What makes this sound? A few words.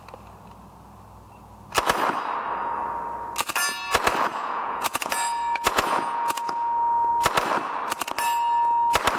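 submachine gun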